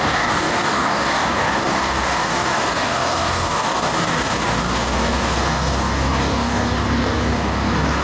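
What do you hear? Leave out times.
A Chiltern Railways diesel multiple unit passes close by. Its underfloor diesel engines give a heavy low rumble under the wheel and rail noise.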